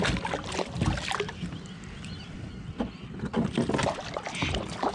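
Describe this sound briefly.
Water lapping and splashing against a Hobie Compass fishing kayak's hull as it moves, with scattered irregular clicks and knocks.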